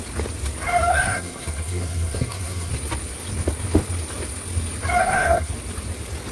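Two short animal calls, each about half a second and about four seconds apart, over a steady low hum, with faint taps and rustles of cloth being handled.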